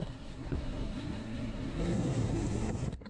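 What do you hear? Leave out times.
Surf washing around a wading angler's legs, with wind on the microphone and scattered knocks. The rush of water builds to its loudest.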